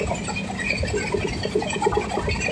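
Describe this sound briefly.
Train running along the track, heard from inside a carriage: a steady rumble of wheels on rail with many short, scattered squeaks and rattles over it.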